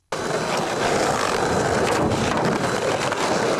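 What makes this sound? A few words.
skateboard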